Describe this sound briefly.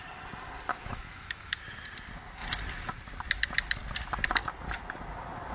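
Road bicycle picking up speed from a standstill.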